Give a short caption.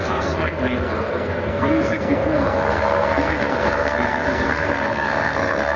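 Several racing motorcycle engines running hard through a corner, their pitch rising and falling as the riders work the throttle and change gear, with the sounds of more than one bike overlapping.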